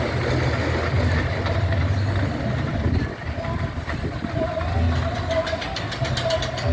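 A steel fairground roller coaster running: a low rumble from the cars rolling on the track and from the ride's machinery, with a burst of rapid clicking about five seconds in.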